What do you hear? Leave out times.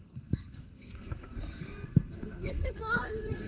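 Players' voices calling and shouting across an outdoor football pitch, with a few scattered thuds.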